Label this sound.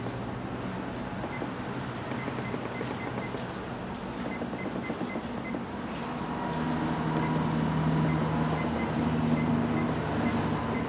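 alarm buzzer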